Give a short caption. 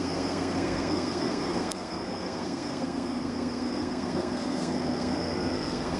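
Cabin noise inside a vintage single-deck bus under way: a steady engine drone and road rumble with a constant high whine.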